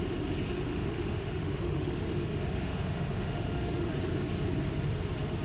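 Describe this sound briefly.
Norfolk Southern freight train's lead diesel-electric locomotives running as they approach, a steady deep engine rumble that grows slowly louder.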